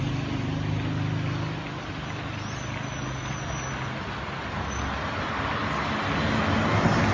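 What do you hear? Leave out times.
Motor vehicles passing on the street.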